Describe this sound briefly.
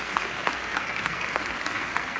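Audience clapping steadily in a large hall, many hands at once.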